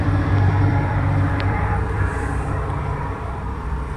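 A steady low hum, like a small motor running, that slowly grows a little fainter. There is one faint tick about one and a half seconds in.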